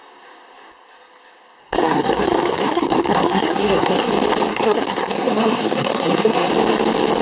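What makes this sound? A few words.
speedboat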